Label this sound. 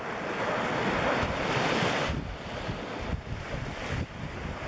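wind and waves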